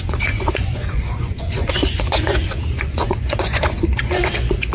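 Golden snub-nosed monkey eating an orange: irregular wet chewing and mouth clicks over a steady low rumble.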